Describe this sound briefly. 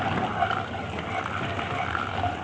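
Hand-cranked stainless-steel food mill turning steadily, its blade pressing boiled red peppers against the perforated disc: the flesh is pushed through while the skins stay on top.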